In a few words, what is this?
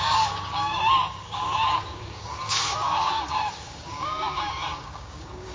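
goose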